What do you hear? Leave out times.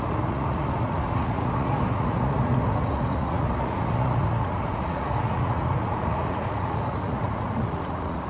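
Steady, high-pitched chirring of insects.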